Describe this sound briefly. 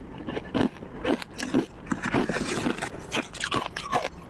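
Close crunching and chewing of shaved ice coated in matcha, a dense run of rapid crisp crackles, with a metal spoon scraping the plastic tub now and then.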